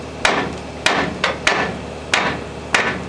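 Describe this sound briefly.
A hammer striking the steel steering knuckle of a Chevy 10-bolt front axle at the tie-rod end, to knock the tie rod loose.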